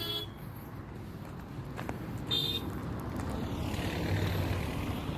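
Vehicle engine and road noise heard from a moving vehicle: a steady low rumble that grows louder about four seconds in. Two short tooting tones sound near the start and about two and a half seconds in.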